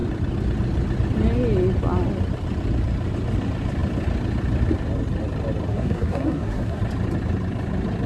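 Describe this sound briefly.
Safari bus engine running steadily with a low rumble, heard from inside the bus cabin, with passengers' voices now and then.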